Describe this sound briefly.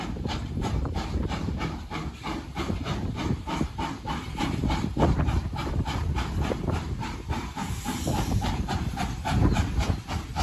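Morehead & North Fork No. 12, a 0-6-0 steam locomotive, working a freight train toward the listener: an even, quick beat of exhaust chuffs that grows louder as it approaches.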